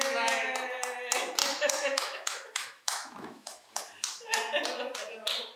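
Hands clapping in quick, uneven claps, several a second, with excited exclaiming voices over them near the start and again near the end.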